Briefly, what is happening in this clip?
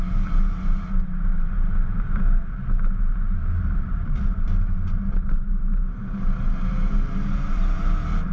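VW Golf GTI Mk2's 1.8-litre 8-valve four-cylinder heard close at its twin tailpipes: the exhaust is loud, rising and falling in pitch as the car accelerates and shifts gear.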